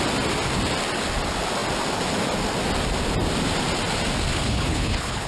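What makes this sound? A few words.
ocean waves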